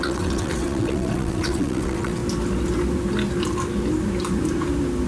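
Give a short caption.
A person chewing and biting barbecued ribs, eating with the fingers: scattered short wet smacks and clicks of mouth and meat, over a faint steady hum.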